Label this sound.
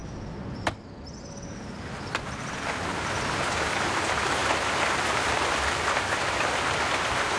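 rain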